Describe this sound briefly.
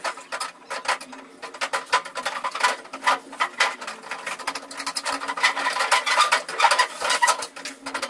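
Fingers kneading and squeezing a sticky paste of glue, arrowroot and powdered glass in a metal bowl: a dense run of fast, irregular squelching clicks.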